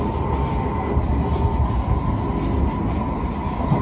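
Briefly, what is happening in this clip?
Inside a moving SMRT C151 metro train (Kawasaki–Kinki Sharyo built) running at speed: a steady low rumble of wheels on rail with a constant high whine throughout.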